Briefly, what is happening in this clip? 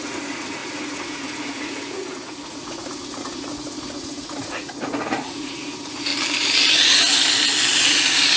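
Metal lathe running steadily with a metal hub spinning in the chuck, and a cutting tool turning an angle on the hub.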